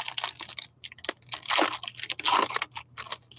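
Foil wrapper of a hockey card pack being torn open and crinkled in the hands: a run of short crackling rustles that stops a little past three seconds in.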